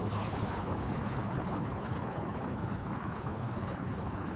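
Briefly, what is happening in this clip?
A heavy vehicle's engine running steadily.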